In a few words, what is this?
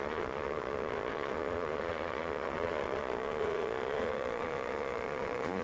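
engine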